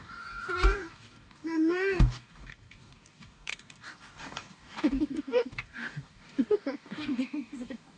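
Short-handled shovel chopping into sticky clay at the bottom of a dug pit, with two sharp thuds in the first few seconds. Short voice-like calls come and go around them, busiest in the second half.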